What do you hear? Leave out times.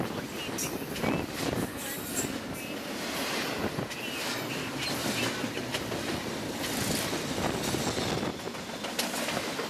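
Double-stack intermodal container train passing close at speed: a steady rumble and rattle from the loaded well cars, with wheels clicking and knocking over the rail joints again and again.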